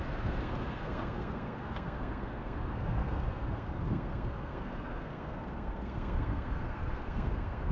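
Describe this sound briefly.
Wind rumbling on the action camera's microphone as the bicycle rides along, over the steady noise of car traffic on the multi-lane road alongside.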